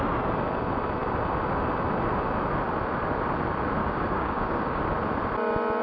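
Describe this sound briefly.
The twin 2212 brushless electric motors and pusher propellers of a home-built RC airplane whine as it flies past, the pitch sliding up and down, under gusty wind noise.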